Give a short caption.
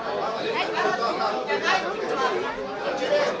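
Chatter of a crowd of guests: many voices talking over one another at once, with no single speaker standing out.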